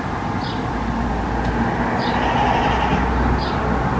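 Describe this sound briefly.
Steady hum of distant road traffic, with a small bird chirping.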